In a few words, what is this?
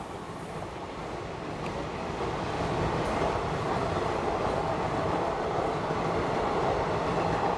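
train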